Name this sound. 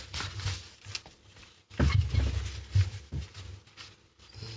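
sewing machine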